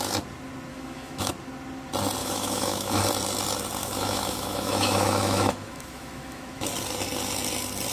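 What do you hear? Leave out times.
Arc welding.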